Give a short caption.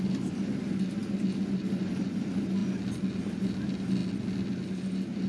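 Steady vehicle cabin noise: a constant rumble with a steady low hum underneath and a few faint clicks.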